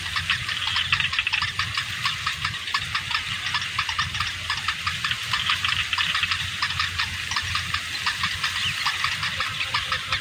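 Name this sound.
nestlings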